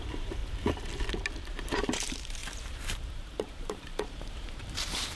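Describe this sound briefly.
Irregular knocks and scrapes of wooden sticks against a hardened salt-and-herb crust set down on a wooden board, with loose salt grains pattering off it. A steady low rumble runs underneath.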